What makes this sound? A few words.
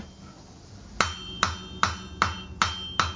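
hammer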